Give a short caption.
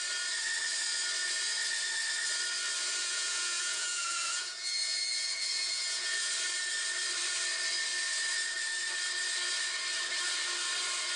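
Vertical metal-cutting bandsaw sawing through round metal stock: a steady high hiss with a ringing tone.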